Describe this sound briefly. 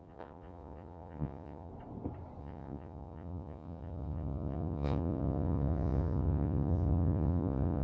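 Road and engine rumble inside a car's cabin that fades as the car slows to a stop.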